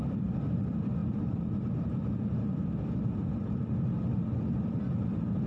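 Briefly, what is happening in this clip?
Jet airliner heard from inside the cabin as it rolls down the runway after touchdown.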